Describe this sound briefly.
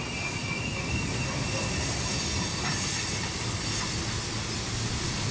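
Freight train rolling past with a continuous rumble, its wheels squealing against the rails.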